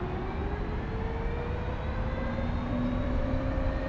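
Fiido Q1S electric scooter's stock motor whining as it accelerates toward top speed, its pitch rising slowly and steadily, with wind rumbling on the microphone.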